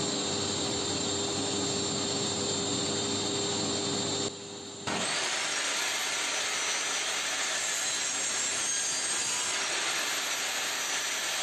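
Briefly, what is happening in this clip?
Modern M608 benchtop table saw with its stock blade.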